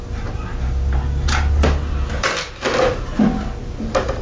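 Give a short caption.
Scattered clicks and knocks of parts being handled as a small two-stroke generator is taken apart by hand.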